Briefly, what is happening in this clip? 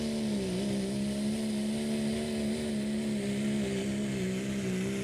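Diesel pickup truck pulling a weighted sled at full throttle, its engine holding one loud, steady note under heavy load.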